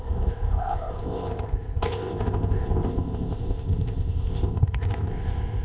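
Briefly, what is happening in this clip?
Steady low rumble of wind buffeting the microphone on a moving mountain bike.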